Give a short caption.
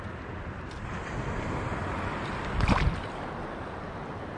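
Wind noise on the microphone over water lapping in reef shallows.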